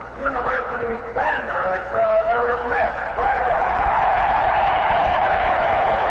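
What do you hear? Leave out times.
An indistinct man's voice with no words that can be made out.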